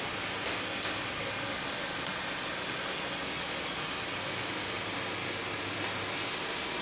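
Steady hiss of background noise, with a couple of faint clicks early and one sharp tick about two seconds in.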